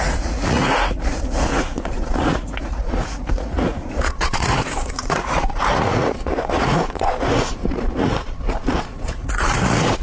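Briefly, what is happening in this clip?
Close-miked bites and chewing of soft, crumbly blue-tinted ice: a steady run of crunchy, squeaky bites one after another.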